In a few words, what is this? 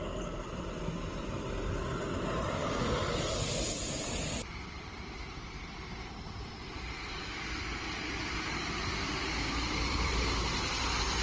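truck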